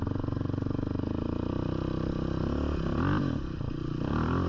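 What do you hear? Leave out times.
Yamaha sport ATV engine running as it rides a dirt trail.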